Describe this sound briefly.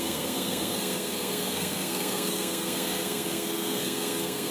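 Cessna's piston engine and propeller running at a steady, unchanging pitch, heard as a constant drone inside the cabin.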